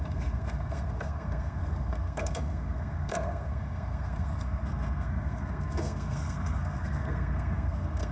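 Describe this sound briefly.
Scattered small clicks, taps and scrapes of a screwdriver and hands working the terminal screws and wiring of a pool pump timer, with a few sharper metallic clicks standing out, over a steady low background hum.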